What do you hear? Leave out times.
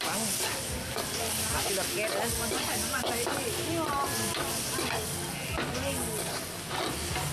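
Stir-frying: food sizzling in a hot pan while a utensil knocks and scrapes against it in many quick, irregular strokes.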